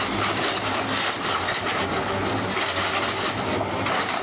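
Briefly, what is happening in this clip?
A Komatsu PC200 hydraulic excavator demolishing a wood-frame house: timber cracking, splintering and crashing as the arm and bucket crush the frame, over the steady drone of the excavator's diesel engine.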